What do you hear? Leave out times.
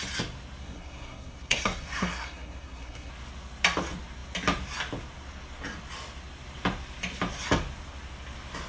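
A cooking utensil clinking and scraping against a pan as mixed vegetables are stirred.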